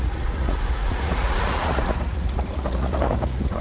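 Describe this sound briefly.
Wind buffeting the microphone of a camera carried on a bicycle riding through rain: a loud, steady rumble.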